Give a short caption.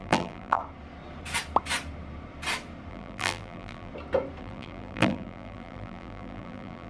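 Aerosol dry shampoo sprayed in several short hissing bursts into the hair, among clicks and knocks of toiletry bottles and other objects being handled.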